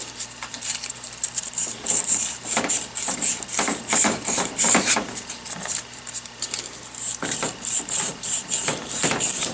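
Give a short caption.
Crocus cloth rubbed by hand inside the bore of a hydraulic pump housing, polishing it: scratchy back-and-forth strokes that come in uneven runs, with a few sharp clicks.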